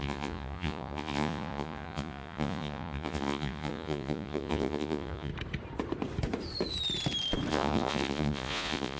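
Fireworks display: dense crackling and popping of bursting shells over a steady low rumble of booms, with a short falling whistle about seven seconds in.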